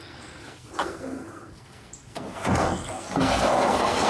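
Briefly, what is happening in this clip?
Aluminum trailer loading ramps being slid out from under the trailer floor along nylon runners.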